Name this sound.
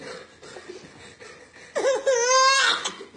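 baby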